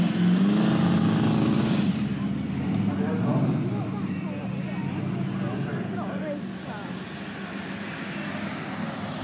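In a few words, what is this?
car engine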